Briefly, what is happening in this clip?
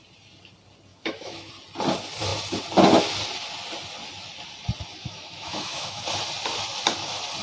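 Sliced okra frying in oil in an aluminium kadai, sizzling while a wooden spatula stirs and scrapes it against the pan.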